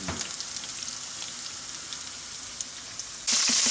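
Chopped shallot sizzling in olive oil in a non-stick frying pan, a steady hiss with light crackles. Near the end it turns abruptly to a much louder sizzle, with a few knocks, as morel mushrooms go into the hot pan.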